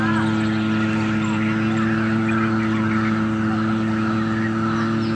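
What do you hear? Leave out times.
A man's long, steady nasal hum held at one low pitch through a single breath out: the bee-like humming of Bhramari pranayama. Faint bird chirps sound behind it.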